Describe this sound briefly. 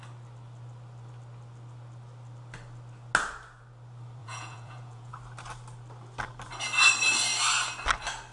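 Metal cover caps of a stainless steel grab bar being slid along the bar and pushed over its mounting flanges against the tile: scattered metallic scrapes and clinks.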